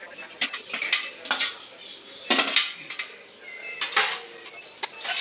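Metal kitchenware clinking and knocking against aluminium steamer plates as the steamed rice-flour balls are handled: a series of sharp clinks, the loudest about two and a half and four seconds in.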